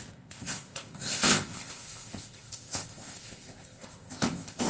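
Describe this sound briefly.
Cardboard shipping box being opened by hand: scattered scrapes, rustles and knocks of cardboard flaps and packing tape.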